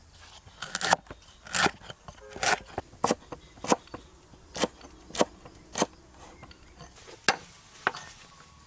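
Chopping with a knife: about a dozen sharp strokes at an uneven pace, roughly one every half second to a second.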